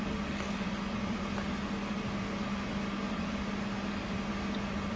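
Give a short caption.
Steady low electrical hum of a running kitchen appliance, with an even drone and a few faint clicks.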